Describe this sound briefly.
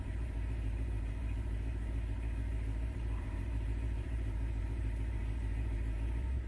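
Supercharged LSA-blown LS3 V8 of a 2015 Chevy SS running on E85, idling steadily at a raised cold-start idle of about 1,100–1,200 rpm, heard from inside the cabin.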